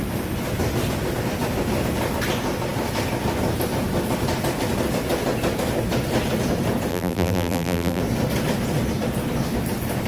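Steady rain falling on a paved courtyard, over a continuous low rumble.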